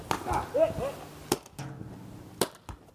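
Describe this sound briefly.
Paintball pistols firing.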